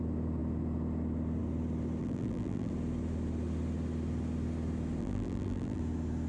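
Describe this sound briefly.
Van's RV-7A light aircraft's piston engine and propeller droning steadily in cruise, heard from inside the cockpit, with a deep, even hum and airflow hiss.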